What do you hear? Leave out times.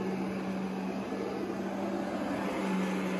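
Royal upright vacuum cleaner running steadily as it is pushed back and forth over carpet: a constant motor hum under a rushing of air and brush roll.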